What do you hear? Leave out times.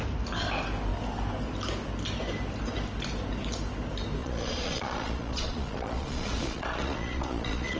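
Metal spoon clinking and scraping against ceramic dinner plates while eating, in scattered taps.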